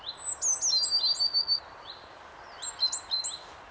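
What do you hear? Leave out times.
Small songbirds singing.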